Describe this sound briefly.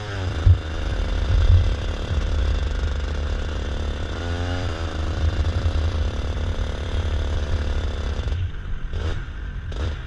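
Racing kart engine running, heard from an onboard camera on the kart as it pulls away and drives along, with heavy wind rumble on the microphone.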